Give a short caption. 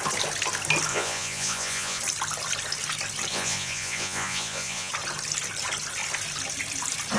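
Dishes being washed by hand in a plastic basin of water: water sloshing and splashing, with a few sharp clinks of plates and bowls knocking together.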